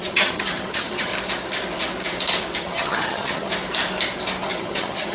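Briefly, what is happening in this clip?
Homemade water clock running.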